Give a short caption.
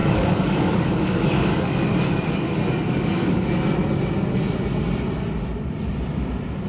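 Boeing C-17 Globemaster III making a low, slow flyby on its four turbofan engines.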